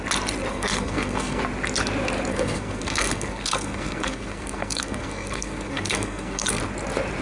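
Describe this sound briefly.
Close-miked chewing of handfuls of rice and fish curry.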